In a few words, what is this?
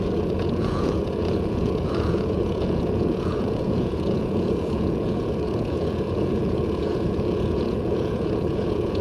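bicycle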